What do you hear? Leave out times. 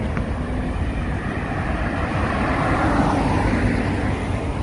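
Car traffic on a city street: about five vehicles pass one after another, each swelling and fading as it goes by, over a steady low traffic rumble.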